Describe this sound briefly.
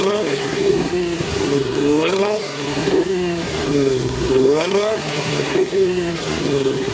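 Nissan 350Z's VQ35DE Rev Up V6 heard at the exhaust, breathing through a Motordyne XYZ Y-pipe and high-flow catalytic converter.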